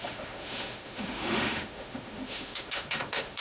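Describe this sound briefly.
A loose screw sliding and rattling inside the case of a Keithley 228A voltage and current source as the unit is tilted: a soft scrape.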